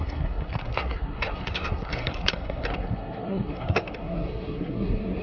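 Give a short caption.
Steady wind rumble on the microphone over shallow water, with a scatter of small clicks and taps from hands working a fishing line and hook.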